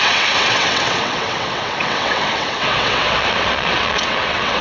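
Swimming pool water splashing and churning just after a dive, dying away over the first second or two into a steady hiss.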